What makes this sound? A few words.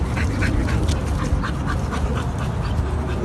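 dog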